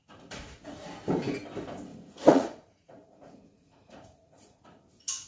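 Knocking and rustling of objects being handled, with a sharp knock about two seconds in and a short click near the end.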